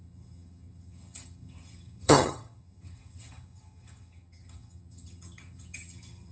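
A metal ladle clanks once, sharply, against kitchenware about one and a half seconds in as ragù is scooped up, followed by faint scrapes and taps as it is spooned over the pasta. A steady low hum runs underneath.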